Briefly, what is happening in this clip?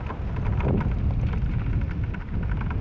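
Wind buffeting the microphone on a moving bicycle, a steady heavy rumble, with the tyres crackling and crunching over loose gravel.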